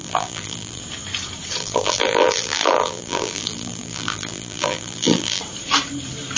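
Several dogs eating from plastic bowls on a concrete floor, the bowls knocking and scraping on the concrete as they eat. There are a few sharp clatters, the loudest between two and three seconds in.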